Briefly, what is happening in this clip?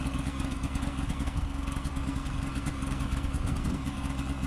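2004 Polaris Pro X 550 snowmobile's two-stroke engine idling shortly after a cold start.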